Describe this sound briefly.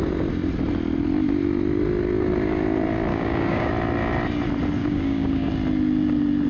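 Motorcycle engine running under way, its pitch drifting up and down as the throttle opens and eases off, over a steady low rumble.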